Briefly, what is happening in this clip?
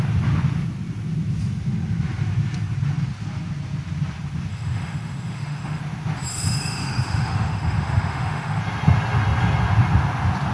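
A steady low rumbling background noise.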